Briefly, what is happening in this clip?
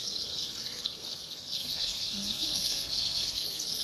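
Countryside ambience: a dense, steady high-pitched chorus of chirring.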